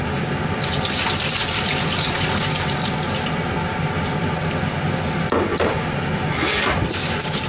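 Kitchen tap running and water splashing into a stainless steel sink as the rinse water is tipped off offal in a pot. Two sharp knocks about five and a half seconds in, and the water gets louder near the end.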